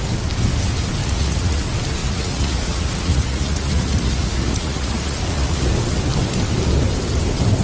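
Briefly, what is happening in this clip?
Rain falling steadily.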